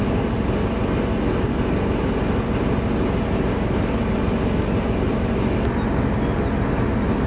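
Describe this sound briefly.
An engine running steadily at idle, a low, even drone that does not change.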